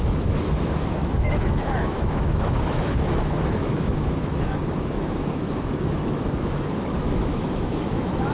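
Steady wash of ocean surf breaking on the beach, mixed with wind buffeting the microphone, at an even level throughout.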